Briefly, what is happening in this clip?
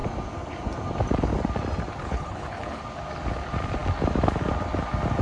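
A passing train's low rumble with a steady high whine over it, and wind gusting on the microphone.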